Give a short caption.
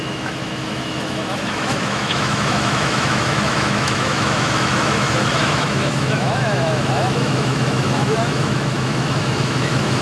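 Steady low hum of fire-service engines and pumps running at a fire scene, with firefighters' voices in the background.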